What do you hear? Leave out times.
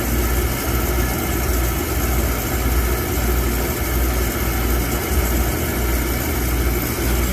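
Beckett oil burner on a furnace firing with a steady low hum, still running and not faulting out.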